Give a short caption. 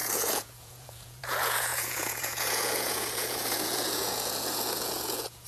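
Notched steel trowel scraping as it spreads self-leveling epoxy over concrete.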